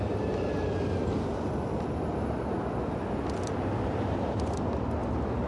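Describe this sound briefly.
Steady city street traffic noise from passing cars and a bus.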